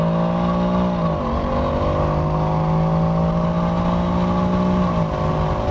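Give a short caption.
2020 Ford F-150's 5.0L V8 pulling hard through the gears through a Magnaflow exhaust with high-flow pipes on an E85 tune, heard from inside the cab.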